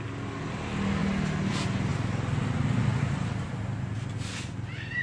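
An engine running steadily, swelling louder for a couple of seconds mid-way and then easing off; a bird chirps briefly near the end.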